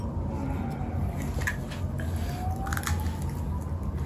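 A few faint, short crunches and clicks of crisp fried pani puri shells being cracked and handled, about three in all, over a low steady hum.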